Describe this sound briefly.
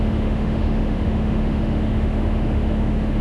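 Steady drone of a Cessna 182's piston engine and propeller in level flight, with a constant low hum running through it.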